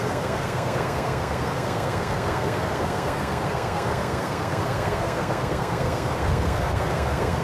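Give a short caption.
A shallow river runs over gravel and stones with a steady rushing babble.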